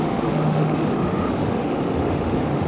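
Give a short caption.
A fire engine's diesel engine running steadily, heard up close.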